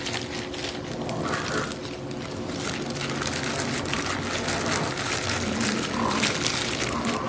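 Thin plastic food-prep gloves crinkling and rustling as hands press and toss chicken pieces in a bowl of arrowroot starch. It is a run of soft, irregular crackles.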